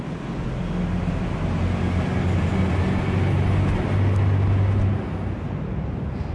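A vehicle engine with a low hum and rumble, building up over several seconds and dropping away about five seconds in.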